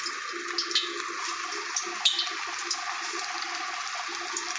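Hot oil sizzling in a steel kadai around pieces of wheat-flour pakoda dough deep-frying, a steady hiss with scattered sharp crackles and pops.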